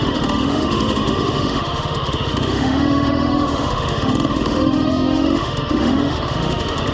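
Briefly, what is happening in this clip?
KTM 300 two-stroke dirt bike engine running at low trail speed.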